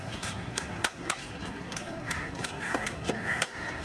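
Roadside street ambience: a steady low background with a run of sharp clicks and clinks, and several short harsh cries in the second half.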